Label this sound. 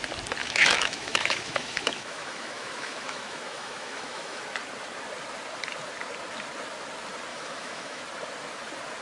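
cooking snails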